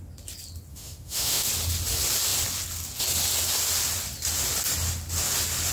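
Dry leaves, twigs and brush rustling and scraping across bare ground as they are raked and gathered up, in long strokes that start about a second in.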